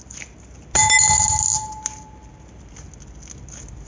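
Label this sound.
bell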